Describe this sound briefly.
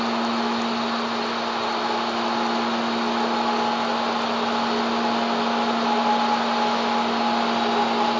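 The hydraulic power unit of a 200-tonne scrap metal baler running steadily, a constant multi-tone machine hum from its 37 kW electric motor and pump.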